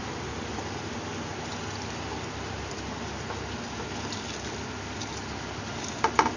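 Pot of water at a rolling boil, bubbling steadily, as soaked rice is tipped in. Near the end there are a few sharp clinks.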